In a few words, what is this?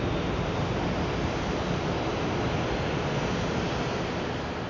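jet engine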